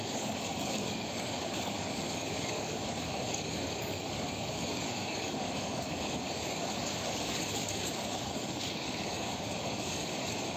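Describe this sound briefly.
Container flat wagons of a freight train rolling past close by.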